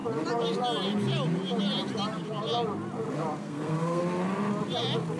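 Several racing cars' engines revving hard at once, their notes repeatedly rising and falling.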